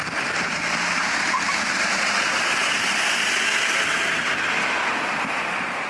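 Road traffic passing close by: a steady rush of tyre and engine noise that swells and then eases off toward the end. No separate firework bangs stand out.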